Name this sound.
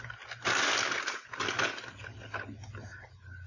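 plastic bag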